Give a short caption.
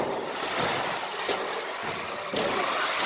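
Radio-controlled buggy racing on a carpet track: a high electric motor whine that rises and falls with the throttle, over tyre noise, with a few sharp knocks.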